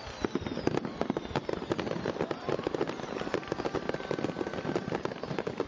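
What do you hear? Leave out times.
Fireworks finale.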